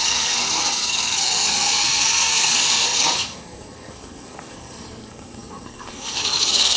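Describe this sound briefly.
Small electric motor and plastic gears of a toy radio-controlled truck whining steadily as it drives in reverse.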